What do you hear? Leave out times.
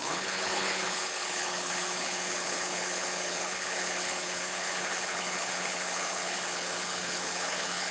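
Gas engine of a Woodland Mills HM122 bandsaw mill running.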